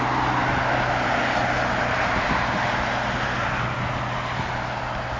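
Jet engines of an Airbus airliner on final approach with gear down: a steady rushing roar with a low hum beneath it.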